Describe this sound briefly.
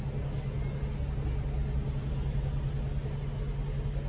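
Double-decker bus engine idling at a red light with a steady low hum.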